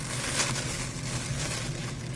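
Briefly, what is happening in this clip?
Thin plastic bag crinkling and rustling as it is handled and squeezed close to the microphone, in irregular bursts.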